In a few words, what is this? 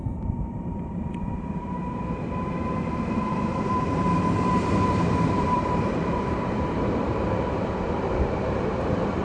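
electric train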